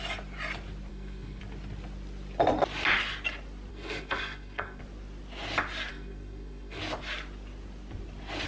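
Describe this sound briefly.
Kitchen knife cutting eggplant into chunks on a wooden cutting board.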